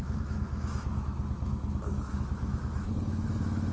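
Harley-Davidson FLHT's Twin Cam V-twin running at road speed through a 2-into-1 Vance & Hines Pro Pipe exhaust. About three seconds in, the engine note settles into a steadier drone.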